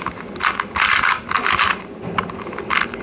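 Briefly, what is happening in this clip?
A 2x2 speed cube being turned fast by hand: rapid, irregular bursts of plastic clicks as its layers snap round during a solve.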